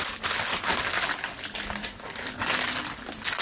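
Plastic postal mailer bag crinkling as it is pulled and worked open by hand, loudest near the end.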